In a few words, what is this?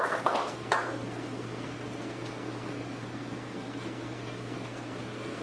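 applause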